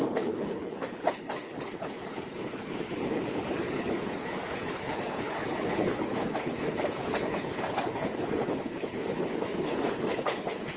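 Suburban electric local train running at speed, heard from on board: a steady rumble of wheels on the track with irregular clattering clicks.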